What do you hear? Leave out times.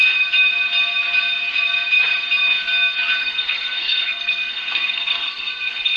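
Narrow-gauge passenger cars rolling slowly past as the train pulls in, with a steady high-pitched squeal from the running gear and light clicking of wheels on the rail joints, fading gradually.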